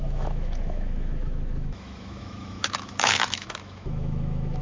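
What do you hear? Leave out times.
A car tyre rolls over aluminium soda cans and crushes them with cracks and crunches. After a short quiet gap, the car runs close by with a steady low rumble as its tyre rolls over bags of Skittles, bursting them with sharp cracks.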